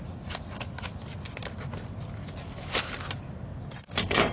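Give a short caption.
Irregular crinkling, rustling and clicking of cardboard, paper and plastic packaging being handled and unpacked, with light metallic clinks: the pieces of a French combat ration's reheating kit, a matchbox, a folding metal stove and a blister pack of solid fuel tablets.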